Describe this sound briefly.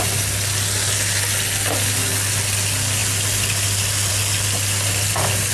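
Chicken breast frying in a lightly oiled non-stick pan, a steady sizzle. A few sharp taps of a knife on a plastic cutting board sound over it.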